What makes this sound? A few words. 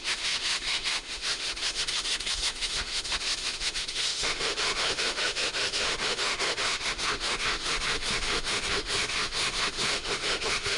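brush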